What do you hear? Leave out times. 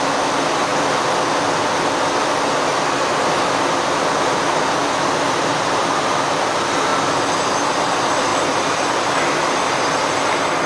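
Steady rushing of water flooding a Panama Canal lock chamber, churning up against the concrete walls as the chamber fills.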